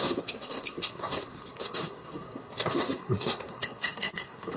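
A man eating noodles with chopsticks: a string of short, irregular slurping, chewing and clicking sounds.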